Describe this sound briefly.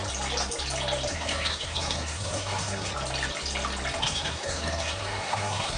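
Hands squeezing and kneading a foam aquarium filter sponge submerged in a bucket of water, with continuous sloshing and splashing as the trapped mud is rinsed out.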